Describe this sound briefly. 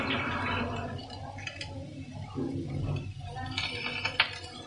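Onions and garlic sizzling in oil in a hot kadai.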